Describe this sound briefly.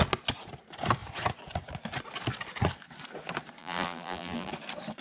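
Plastic wrapping on trading-card packs being torn open and crinkled, with packaging and cards handled in many small clicks and rustles.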